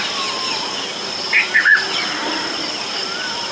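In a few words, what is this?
bulbul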